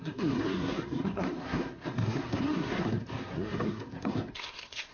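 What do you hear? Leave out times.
A hand tool works wood in rapid, rasping back-and-forth strokes, in several bouts with short pauses between.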